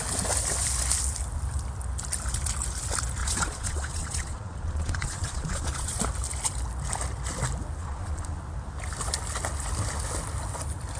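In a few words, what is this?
water splashing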